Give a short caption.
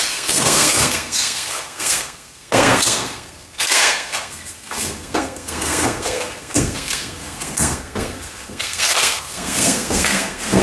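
Wooden slats of a motorcycle shipping crate being handled and pulled free: irregular wooden knocks and scraping.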